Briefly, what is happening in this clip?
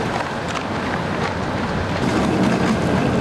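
Korean pancakes (jeon) sizzling in oil on a flat griddle, with scattered clicks and knocks of a spatula or turner.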